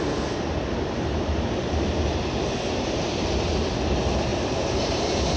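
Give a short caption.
N700A Shinkansen train pulling out of the station, its cars rolling past at gathering speed with a steady rumble that grows slightly louder.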